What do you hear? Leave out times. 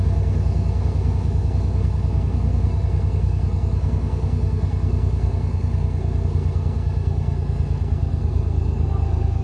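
Abra water taxi's inboard diesel engine running steadily, heard from on board: a loud, low, evenly pulsing engine note.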